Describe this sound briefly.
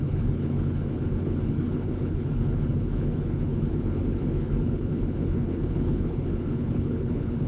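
Steady low noise of a car's engine and tyres on a snow-covered road, heard from inside the cabin.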